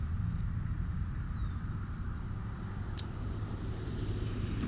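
Steady rumble of road traffic, with one sharp click about three seconds in.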